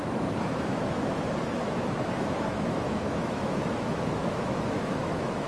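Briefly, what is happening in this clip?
Shallow mountain river rushing over boulders and pebbles in small rapids: a steady, unbroken rush of water.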